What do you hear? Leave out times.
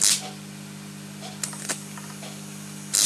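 High-voltage sparks snapping at a compact fluorescent lamp fed 240 V mains with about 5 kV superimposed.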